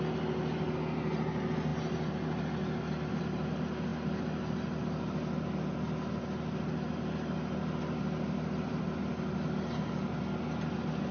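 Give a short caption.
Large tracked tractor's diesel engine running steadily under load as it pulls a Grizzly Tiny 460 disc harrow, whose disc gangs are cutting through dry soil.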